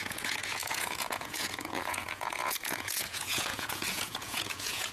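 Hands opening a small cardboard box and handling its plastic wrapping: irregular crinkling and rustling with many small clicks.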